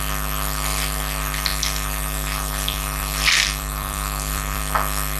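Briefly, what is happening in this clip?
Steady electrical mains hum.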